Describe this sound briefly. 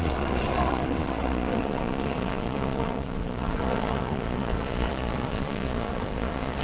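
Black Hawk helicopter running with a steady rotor and turbine drone.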